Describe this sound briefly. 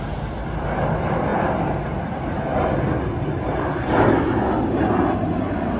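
Jet airliner climbing after takeoff.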